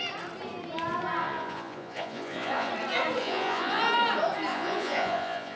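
Several high-pitched voices, children's among them, shouting and calling out over one another during a youth football match, growing louder from about two and a half seconds in.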